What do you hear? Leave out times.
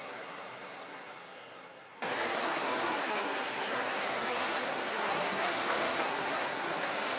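Rushing river water, a steady hiss of flowing whitewater.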